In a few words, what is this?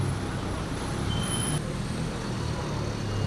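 bus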